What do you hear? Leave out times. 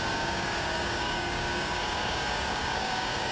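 In-car sound of the Leon Cupra 280's turbocharged four-cylinder engine running hard at steady high revs, with road and tyre noise.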